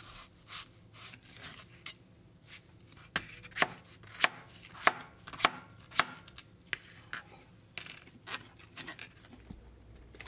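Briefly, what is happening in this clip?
Kitchen knife chopping melon on a plastic cutting board.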